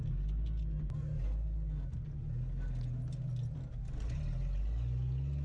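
Jeep Cherokee XJ engine running under load as it crawls up a steep dirt mound, heard from inside the cab, with scattered rattles and knocks from the bouncing body and interior.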